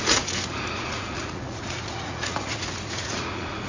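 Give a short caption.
Clear plastic shrink-wrap being pulled off a Blu-ray slipcase by hand, crinkling and crackling in separate sharp rustles.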